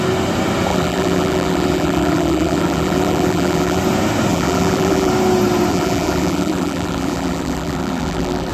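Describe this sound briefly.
Diesel engines of heavy, loaded multi-axle dump trucks labouring up a muddy slope, the engine note rising and falling as they pull.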